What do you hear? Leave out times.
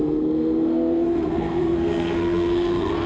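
Sport motorcycle engine heard from the rider's seat, revving up as the bike accelerates.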